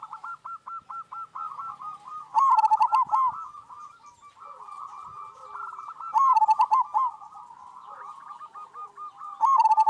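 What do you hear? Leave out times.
Zebra dove (perkutut) singing.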